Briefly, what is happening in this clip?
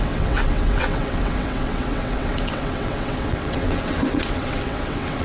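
A few scattered computer mouse clicks, some in quick pairs, over a steady electrical hum and microphone hiss.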